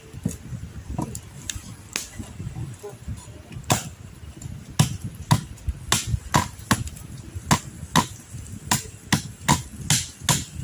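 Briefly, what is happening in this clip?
Machete blade chopping a thin wooden stick held on a log.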